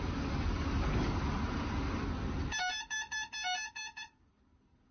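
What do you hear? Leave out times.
Ashok Leyland truck's diesel engine and road noise running steadily inside the cab.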